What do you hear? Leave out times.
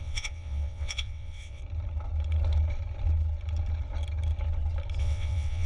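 Wind buffeting the microphone of a handlebar-mounted camera on a mountain bike riding a dirt trail: a steady low rumble.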